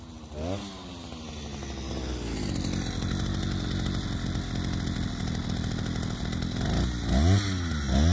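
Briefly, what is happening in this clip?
Small engine of a motorised bicycle sputtering through a few quick revs.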